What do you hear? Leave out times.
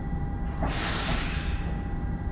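Tokyo Metro 02 series subway train standing at the platform: a steady rumble with a constant high whine from its on-board equipment.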